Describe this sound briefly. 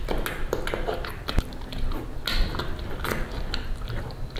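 Spoon stirring and pressing mashed roasted-eggplant pickle in a bowl: irregular clicks of the spoon against the bowl mixed with soft wet squishing.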